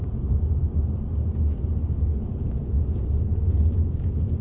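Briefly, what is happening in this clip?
Steady low rumble of road and engine noise inside a car cabin while cruising at highway speed.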